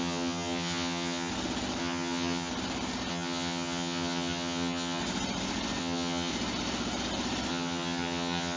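1973 Chevrolet C65's 427 cubic-inch V8 gas engine idling steadily.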